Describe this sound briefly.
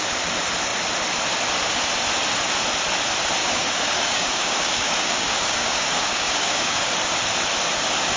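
Waterfall pouring off a rock ledge into a plunge pool, running full after heavy rain: a steady, unbroken rush of falling water, strong in the high range with little low rumble.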